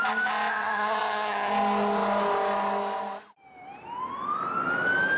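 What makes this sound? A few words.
fire engine siren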